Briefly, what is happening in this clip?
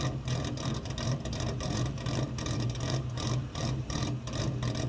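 Supercharged 4.6-litre DOHC V8 of a Terminator Mustang Cobra idling at the tailpipes with an uneven, loping beat. The lope comes from a vacuum leak: it sounds cammed, though the engine is not cammed.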